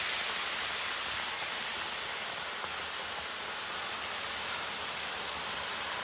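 Hot water poured from a kettle into a very hot frying pan around a seared flank steak, hissing and sizzling hard as it flashes to steam and then bubbling in the pan. The hiss eases a little over the first few seconds.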